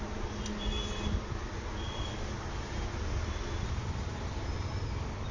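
Steady background rumble and hiss with no speech, with two faint short high beeps about a second and two seconds in.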